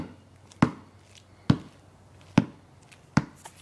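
Basketball dribbled on a concrete driveway: five sharp bounces, a little less than a second apart.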